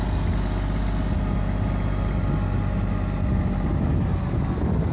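Kubota GB200 compact diesel tractor's engine running steadily as the tractor drives along potato rows pulling a potato hiller.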